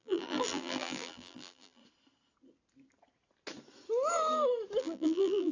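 A woman's breathy, wheezing laughter, then after a short lull a loud, high-pitched, wavering laugh starting about three and a half seconds in.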